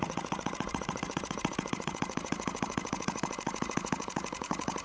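Miniature M12B model engine running steadily. Its firing strokes make an even, rapid beat of sharp pops, about eight or nine a second.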